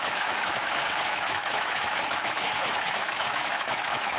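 Hungry Hungry Hippos game in full play: the plastic hippos are hammered up and down by their levers, and marbles rattle across the plastic board in a dense, continuous clatter of rapid clicks. The clatter eases off near the end.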